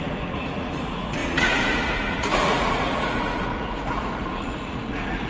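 Badminton rackets striking a shuttlecock during a rally, sharp hits that echo in a large hall. The loudest come about a second in, a second later, and again near the end.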